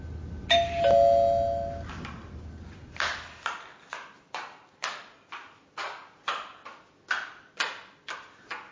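A two-tone doorbell chime rings once, a higher note then a lower one ringing on for about a second. A couple of seconds later come the quick, evenly spaced clicks of high heels striding across a hard tiled floor, about two steps a second for some six seconds.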